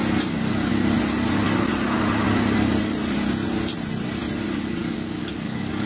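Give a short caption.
Road-marking paint sprayer and its pump unit running with a steady drone and hiss.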